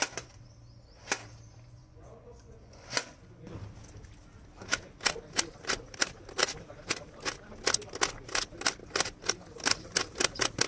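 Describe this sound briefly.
Kitchen knife cutting raw papaya on a stainless steel surface, each stroke a sharp tap of the blade on the metal.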